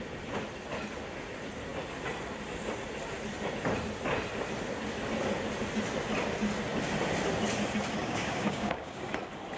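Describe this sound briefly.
Narrow-gauge steam locomotive 'Plettenberg' working, its exhaust beating in a steady rhythm over a hiss of steam.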